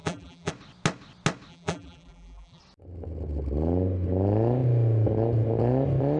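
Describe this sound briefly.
Car engine revving.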